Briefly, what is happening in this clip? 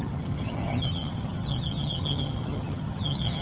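Several songbirds chirping and singing from the trees: quick runs of short high notes throughout.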